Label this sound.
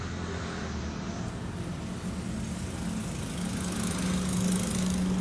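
traffic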